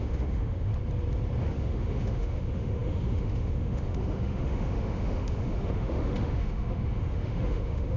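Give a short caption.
Wind buffeting a GoPro's microphone on a road bike descending at speed, a loud steady rumble with the hiss of the tyres on the asphalt beneath it.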